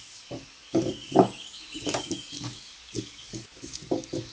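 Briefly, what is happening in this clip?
Plastic thread spools clattering and knocking against one another as a hand pushes and sorts them on a table: a string of irregular short clacks.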